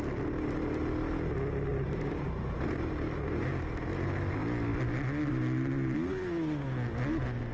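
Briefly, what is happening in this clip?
Dirt bike engine ridden hard, revving up and dropping back over and over as the throttle is opened and closed and the gears change, over a steady rush of wind noise.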